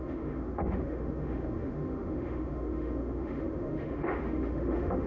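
A knife peeling a potato by hand, giving a few faint clicks and scrapes, one about half a second in and a cluster near the end, over a low steady hum.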